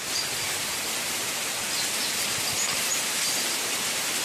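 Steady outdoor background hiss, with insects chirping faintly and a couple of light clicks about midway.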